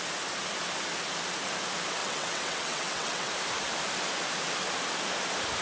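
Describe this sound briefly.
Steady rush of river water tumbling through shallow rapids and over rock ledges.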